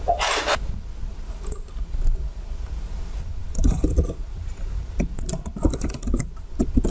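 Keys of a computer keyboard clicking in quick runs as a password is typed, after a short scraping rustle about half a second in, over a low steady hum.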